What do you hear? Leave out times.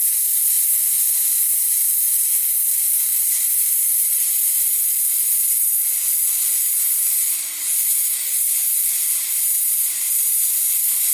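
Oxy-acetylene gas-welding torch flame hissing steadily on sheet steel.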